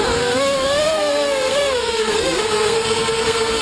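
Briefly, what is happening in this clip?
QAV250 racing quadcopter's brushless motors whining, heard close up from the GoPro on the drone's nose. The whine holds a fairly steady pitch.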